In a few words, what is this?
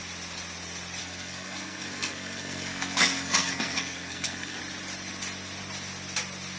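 excavator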